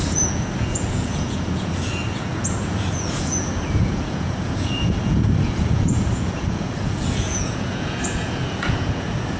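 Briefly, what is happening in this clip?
Birds calling.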